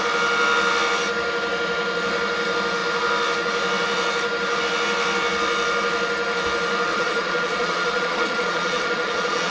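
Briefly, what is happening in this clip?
Wood lathe running with a steady motor whine while a turning gouge cuts a spinning blank of cactus skeleton cast in Alumilite deep-pour resin, giving a continuous scraping hiss that swells a little now and then.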